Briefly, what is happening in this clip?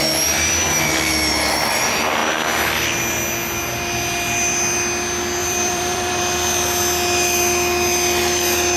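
Gaui Hurricane 550 electric RC helicopter in flight: a steady high whine from its electric motor and drivetrain with the rotor blades' whoosh, swelling in loud sweeps several times as it manoeuvres.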